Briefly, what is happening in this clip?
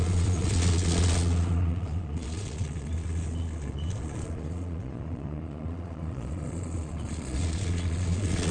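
Route bus in motion, heard from inside the cabin.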